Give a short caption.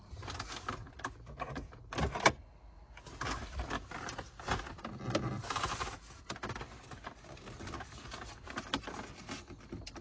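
Mercedes W166 ML350 dashboard trim panels being handled and worked loose by hand: rubbing and scraping of trim with several sharp clicks and knocks at irregular intervals.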